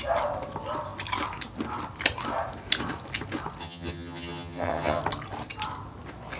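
Mukbang eating sounds: chewing and mouth smacking, with frequent sharp, irregular clicks.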